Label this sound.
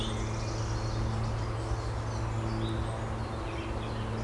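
songbird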